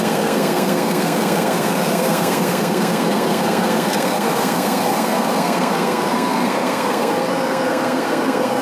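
Steady motor whir with a hum from an airbrush spray booth's extraction fan, drawing the sprayed food-color dust into its filter while an airbrush sprays.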